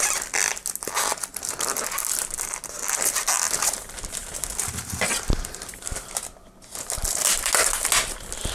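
Plastic wrapping crinkling as it is handled and pulled off a soundbar, in irregular crackles that grow loudest a little after halfway through.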